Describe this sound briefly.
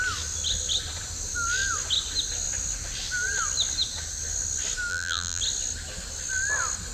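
Several birds calling over a steady high-pitched insect drone.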